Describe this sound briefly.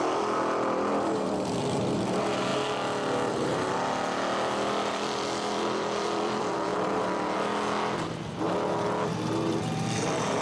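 Lifted mud trucks on oversized tires running hard through a shallow mud pit, engines revving and tires churning through water and mud.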